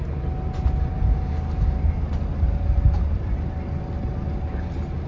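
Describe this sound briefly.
Kia Optima 1.7 CRDi diesel idling with a steady low rumble, with scattered light footsteps on gravel.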